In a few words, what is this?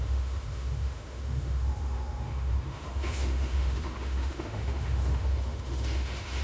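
deep frying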